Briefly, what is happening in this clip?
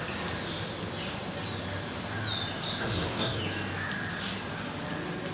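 Steady high-pitched chorus of crickets, with faint scratches of chalk on a blackboard.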